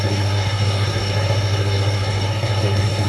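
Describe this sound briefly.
A wooden spoon and a bowl knocking against a skillet as parsley is scraped in and stirred.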